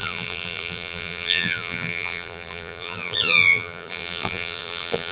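Young kittens mewing in short, high, falling cries, a few times, the loudest about three seconds in, over a steady hiss of running shower water during their first bath.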